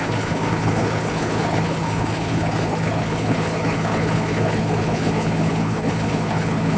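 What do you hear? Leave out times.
Steady low mechanical hum with an even hiss.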